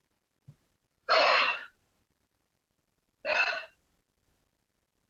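A woman's two short, heavy, breathy exhales, about one and a half seconds in and again about three and a half seconds in. She is catching her breath, bent over after bouts of screaming.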